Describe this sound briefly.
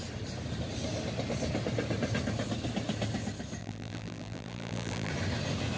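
Union Pacific intermodal freight train rolling past, its double-stack container cars and trailer-carrying flatcars giving a steady rumble with wheels clicking over rail joints.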